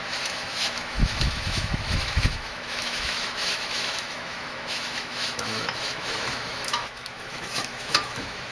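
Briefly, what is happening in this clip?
Hands handling metal parts at a Jeep's front steering knuckle, fitting the hub and axle assembly into it: scattered metal clicks and knocks with rubbing.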